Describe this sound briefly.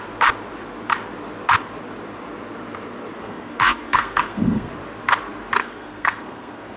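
Chalk writing on a chalkboard: about ten short, sharp taps and strokes of the chalk against the board, coming in irregular groups as the words are written.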